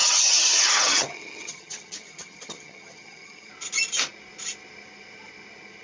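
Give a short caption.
Miter saw cutting through a treated 2x6.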